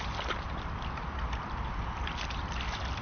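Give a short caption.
Boxer dog wading and pawing in a shallow rainwater puddle: many small, quick splashes and slosh of water, over a steady low rumble.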